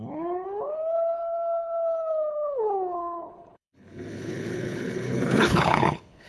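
Animal calls: first a long pitched call that rises, holds steady for about two seconds, then falls away. After a brief gap comes a rougher, noisier call that swells to its loudest about two seconds later and then breaks into a few shorter bursts.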